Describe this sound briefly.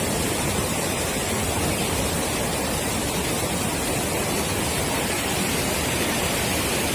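Floodwater pouring over a river dam's weir crest.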